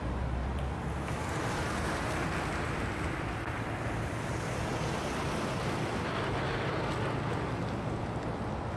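Cars and pickup trucks driving past on the road close by, with wind rumbling on the microphone. The traffic noise swells about one and a half seconds in and again about six and a half seconds in, and there is one sharp click about three and a half seconds in.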